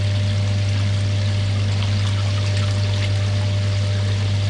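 Koi pond water running and trickling steadily over a constant low hum, with light splashes as a net is worked through the water.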